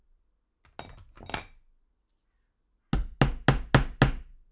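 A small hammer tapping a pin punch in quick, even strokes, about four a second, to drive a pin out of an Air Arms CD air rifle trigger block. The taps start about two-thirds of the way in; two lighter clicks come about a second in as the punch is set on the pin.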